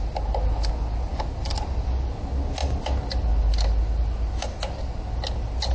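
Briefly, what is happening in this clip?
Ratchet wrench on an extension clicking in short, irregular runs as engine bolts are turned by hand.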